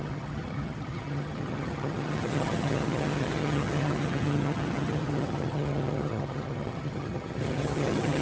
Small hidden rocky cove. The sound of the sea and the sound of the rocks being dragged.